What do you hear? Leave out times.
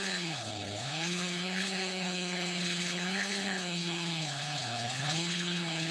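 Two-stroke chainsaw cutting into a tree trunk, its engine pitch dipping again and again as the chain bogs down in the wood.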